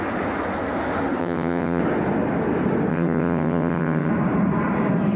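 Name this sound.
jet aircraft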